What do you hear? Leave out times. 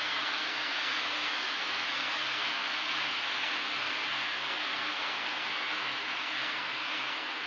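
Hexacopter in flight, heard from its onboard camera: the brushless motors and propellers make a steady rushing noise with a faint low hum, mixed with wind on the microphone.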